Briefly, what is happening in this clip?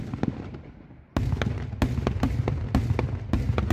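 Daylight aerial firework shells bursting high overhead.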